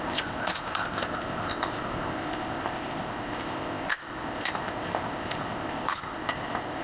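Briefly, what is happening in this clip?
Metal camp cooking gear being handled while setting up to cook rice: about a dozen sharp clinks and knocks at irregular intervals, a few with a brief metallic ring, over a steady low hum.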